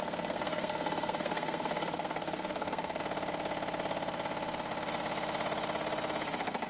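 Early-1960s Dress sewing machine, driven by an add-on electric motor, running at a fast, even rhythm. It slows and stops near the end. The once-seized mechanism now runs much smoother after repair.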